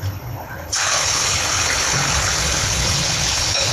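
Semolina pitha batter hitting hot oil in a pan: a sudden sizzle starts about a second in and carries on steadily as the batter fries. One sharp click near the end.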